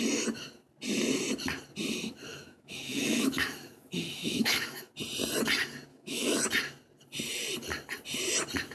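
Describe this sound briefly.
A dog making sleepy noises.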